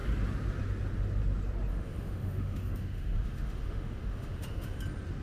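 Street traffic: cars passing on the road, a steady low rumble of engines and tyres, with a few faint ticks near the end.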